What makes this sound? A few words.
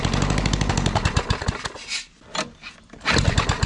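lawn mower engine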